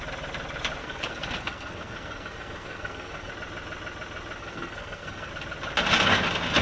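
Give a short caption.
The diesel engine of a 1999 New Holland TN65S loader tractor running steadily as the tractor is driven around.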